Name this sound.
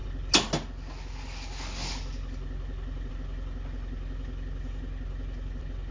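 broom, engine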